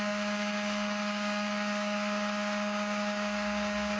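Small electric motor spinning a homemade jet fan's impeller at a steady speed: a steady hum with a hiss of moving air.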